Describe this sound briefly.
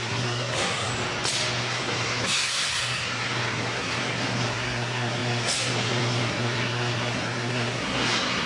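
Air tractor drive of a C2000 G-Rail bridge crane running under a steady low hum, with about seven short hisses of compressed air at irregular intervals, each starting sharply and fading.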